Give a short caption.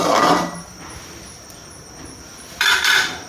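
Metal slotted spoon scraping and clinking against a metal pan as it stirs a thick gravy: two quick strokes.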